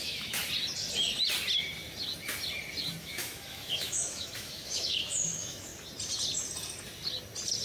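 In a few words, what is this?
birds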